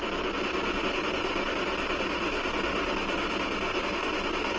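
Steady, even static hiss, unbroken and without any voice in it.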